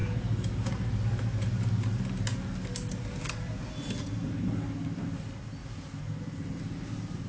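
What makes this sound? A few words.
screwdriver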